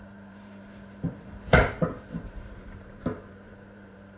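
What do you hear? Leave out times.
A steady electrical hum runs under a few sharp knocks and clatters of kitchen things being handled.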